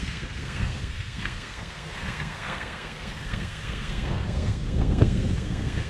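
Wind buffeting a helmet-worn GoPro Hero 7 Black's microphone during a downhill ski run, a heavy rumble with the hiss of skis scraping over snow. It eases off in the middle and swells again about four and a half seconds in.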